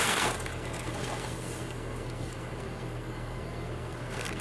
Filotas, Greece - Ready for planting the peas
Αποκεντρωμένη Διοίκηση Ηπείρου - Δυτικής Μακεδονίας, Ελλάς, 23 March